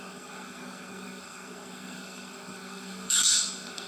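Steady low room hum, then about three seconds in a short, sharp double click with a brief metallic ring.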